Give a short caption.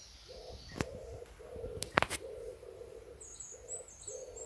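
A dove cooing in a long series of low, evenly repeated notes.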